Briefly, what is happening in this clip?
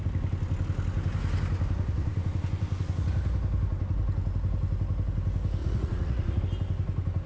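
Yamaha R15M's single-cylinder engine idling steadily while the bike stands still, with other vehicles passing close by a few times.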